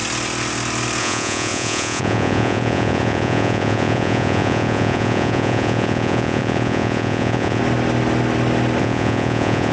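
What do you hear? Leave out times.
Woodmaxx MX-8800 wood chipper, driven by a John Deere 2032R's 32 hp diesel, running steadily with an even machine hum.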